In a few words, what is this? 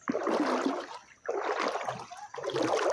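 wading footsteps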